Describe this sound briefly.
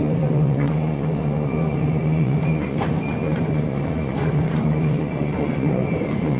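Heavy diesel dump trucks and service vehicles running past on an airport apron.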